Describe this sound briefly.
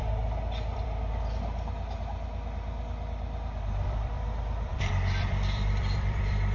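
Crawler bulldozer's diesel engine running steadily, with intermittent metallic clanks from its tracks.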